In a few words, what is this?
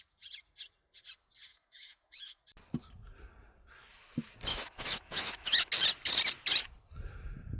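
animal calls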